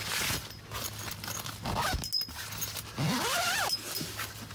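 Rooftop tent zipper being zipped shut in several short pulls, with rustles of tent fabric. The longest pull, about three seconds in, rises in pitch as it speeds up.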